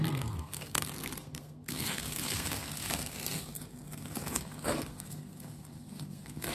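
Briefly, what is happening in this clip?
Plastic shrink-wrap film being torn and peeled off a cardboard box by hand, crinkling and crackling unevenly.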